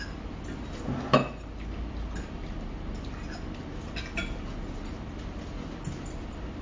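Fork clinking against a salad bowl as food is picked up: a few scattered short clicks, the loudest about one and a half seconds in.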